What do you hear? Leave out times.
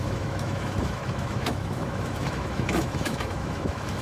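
A sailing ketch's auxiliary engine running steadily with an even low hum, with scattered light clicks and knocks over it.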